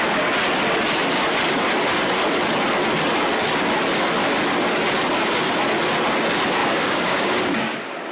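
Massed artillery and multiple rocket launchers firing a barrage, heard as one very loud continuous roar. It cuts off abruptly about eight seconds in.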